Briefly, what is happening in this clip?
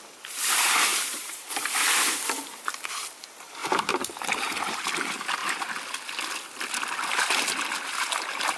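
Water trickling, splashing and sloshing as laundry is washed and wrung out by hand in plastic basins.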